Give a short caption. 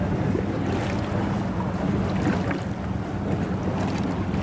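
Engine running with a steady low hum, under wind buffeting the microphone.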